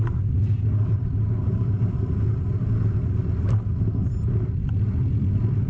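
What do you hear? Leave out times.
Steady low vehicle rumble, even in pitch throughout, with frequent short knocks and rattles over it.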